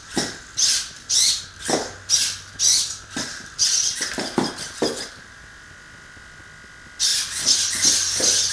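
Walking robot's hobby servo motors whirring in quick bursts with each step, about two steps a second, its plastic feet tapping on ceramic tile. About five and a half seconds in the servos fall silent for nearly two seconds, then start whirring again more continuously.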